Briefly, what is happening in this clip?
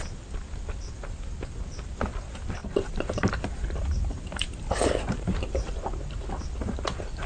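Close-miked eating sounds of a person chewing rice and chicken curry eaten by hand: scattered wet smacks and small clicks of the mouth.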